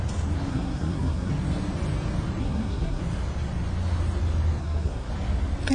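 Steady low background rumble, like distant traffic, with a faint wavering tone in its first few seconds.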